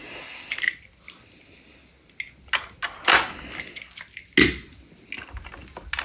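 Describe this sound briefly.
Small plastic toys being handled and set down: irregular clicks, knocks and light clatter, with a few short quiet stretches in between.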